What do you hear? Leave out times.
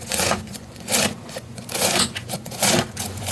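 Slime and clay being squeezed, pressed and poked by hand, giving runs of crackly, crinkly clicks and pops.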